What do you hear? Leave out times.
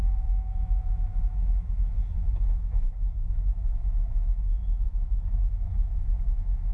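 Car driving at steady speed, heard inside the cabin: a loud, continuous low rumble of engine and road noise.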